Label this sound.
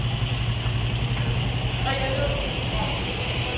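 scooter engine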